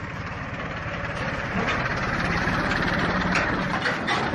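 Farm machinery engine running steadily, with a few short clicks near the end.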